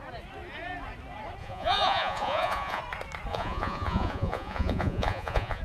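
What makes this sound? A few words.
kickball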